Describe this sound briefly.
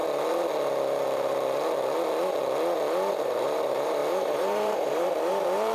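Toyan FS-L400 four-cylinder four-stroke nitro engine running on a moped.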